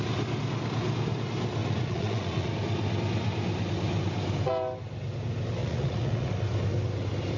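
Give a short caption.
Diesel-electric locomotives hauling a loaded iron ore train up a steep grade, engines working hard under load.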